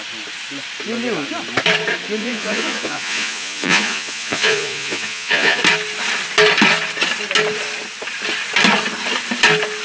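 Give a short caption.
Long-handled metal ladle stirring buff (water-buffalo meat) curry in a large metal cooking pot, knocking and scraping against the pot again and again at an uneven pace.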